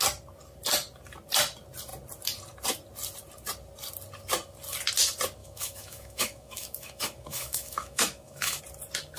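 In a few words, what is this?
slime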